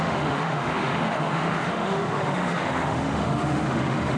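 Several BriSCA F1 stock cars' V8 engines racing at full throttle, a loud continuous drone, with engine pitch rising and falling as the cars come through the bend.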